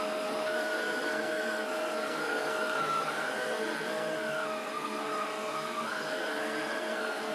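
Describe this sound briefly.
Shark Rotator Powered Lift-Away upright vacuum cleaner running while pushed over carpet. Its motor gives a steady whine.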